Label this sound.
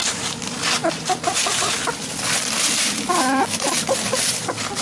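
chicken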